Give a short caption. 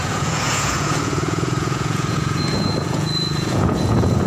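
Motorcycle engine running steadily while riding.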